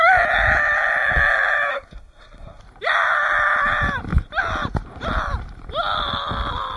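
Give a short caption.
A young woman screaming close to the microphone: a run of long, harsh screams with short gaps between them.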